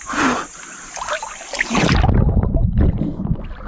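River water splashing and sloshing around a person swimming and pushing a kayak. About halfway through, a loud low rumble of water and handling noise buffets the microphone as the camera swings.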